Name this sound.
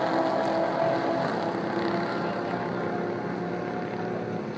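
race car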